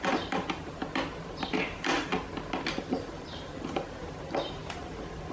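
Phillips screwdriver tightening small screws into the plastic cover of an electric fan motor: a string of irregular sharp clicks and taps as the tip works the screw heads and the plastic housing is handled, the loudest about one and a half seconds in.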